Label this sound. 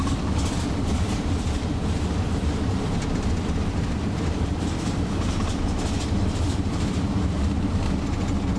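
diesel locomotive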